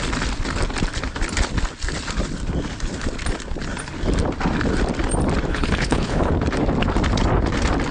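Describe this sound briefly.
Mountain bike riding down a rocky dirt trail: tyres rolling over dirt and rock, with frequent knocks and rattles from the bike over the bumps.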